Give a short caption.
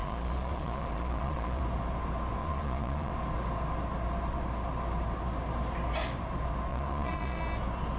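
Electric commuter train heard from inside the driver's cab.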